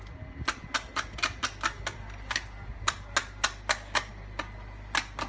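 A knife blade cutting through a horseshoe crab's hard shell, giving a string of sharp, crisp clicks at an uneven three or four a second, starting about half a second in.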